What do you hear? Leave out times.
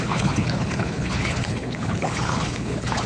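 Steady low rumble of the open river air, with faint splashes and small clicks of water scattered through it.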